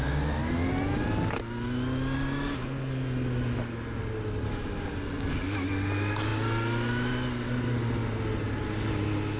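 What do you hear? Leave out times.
Motorcycle engine under way, heard from the rider's helmet-mounted camera.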